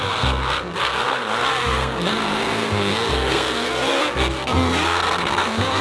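Dirt bike engine revving hard under full load while it climbs a steep hill, its pitch rising and falling again and again as the throttle is worked.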